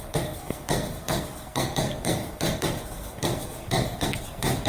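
Writing on a blackboard: an irregular run of short sharp taps, about two to three a second, as the letters are struck onto the board.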